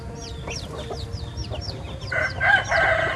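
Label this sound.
duckling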